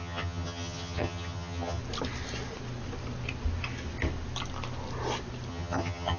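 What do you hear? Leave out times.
Chopsticks clicking against a pan and dishes while eating.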